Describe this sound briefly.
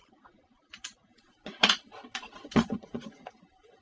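Handling clicks and knocks from the Beoplay A2 speaker's housing and parts as it is taken apart: a scatter of sharp taps.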